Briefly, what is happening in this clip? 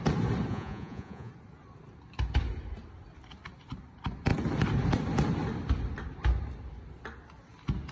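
Fireworks display: a string of sharp bangs from bursting shells, each trailing off into a low rumble.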